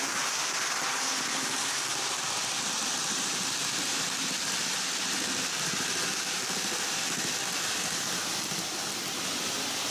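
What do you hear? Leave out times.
N-gauge model trains, a Kintetsu 80000 series Hinotori and a 23000 series Ise-Shima Liner, running round TOMIX cant track: a steady hiss and rumble of the wheels rolling on the rails.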